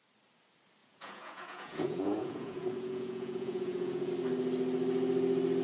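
Infiniti G35's 3.5-litre VQ V6, fitted with Motordyne Art Pipes and the stock exhaust, cold-starting at the exhaust tip: the starter cranks briefly about half a second in, the engine catches with a short flare of revs, then settles into a steady fast cold idle.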